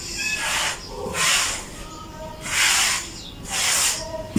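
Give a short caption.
Hands sweeping and rubbing flour across a wooden board.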